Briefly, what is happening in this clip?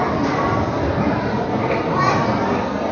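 A hall full of children chattering and calling out at once, a steady babble of many young voices.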